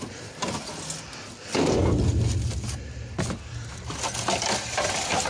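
Junk being moved about inside a metal dumpster: scattered knocks and clatter, with one loud bump about one and a half seconds in that trails off in a low rumble.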